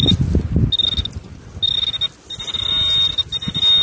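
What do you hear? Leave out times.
Garrett Pro Pointer pinpointer giving its steady high beep as it is probed into the hole, signalling metal in the soil.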